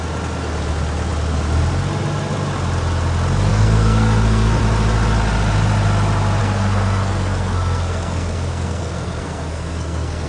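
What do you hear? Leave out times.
2006 Ford F-150's gasoline engine idling.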